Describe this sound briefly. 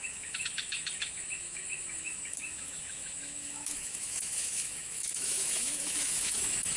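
Outdoor swamp ambience.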